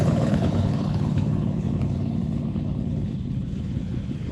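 A chopper motorcycle's engine passes close by, its low note fading steadily as the bike rides off down the road.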